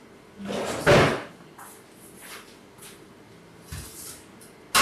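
Kitchen clatter from dishes and utensils being handled on a counter: a loud clunk about a second in, a few light taps, and a sharp knock near the end.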